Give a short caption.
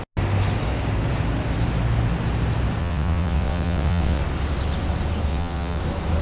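Steady low rumble of city traffic with birds chirping over it.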